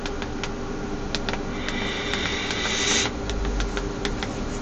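Computer keyboard keys clicking at an uneven pace as a password is typed, over a steady low hum, with a brief hiss about two to three seconds in.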